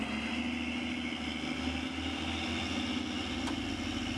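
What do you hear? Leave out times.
Mitsubishi Fuso diesel truck engine running steadily.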